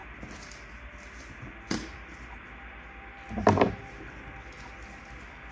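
Cardboard shipping box being opened with a metal tool at its staples and lid seam: a sharp click about two seconds in and a short, louder scrape of cardboard nearly four seconds in, over a faint low hum.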